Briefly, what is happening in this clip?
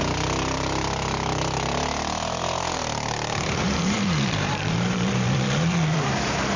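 Off-road vehicle engines labouring through deep mud.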